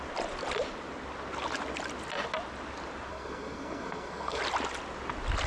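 Irregular splashes of a person wading through a shallow, rocky river, roughly one every second, over the steady sound of the flowing water. A brief low thump comes near the end.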